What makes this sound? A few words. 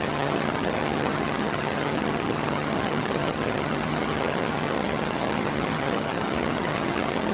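waterfall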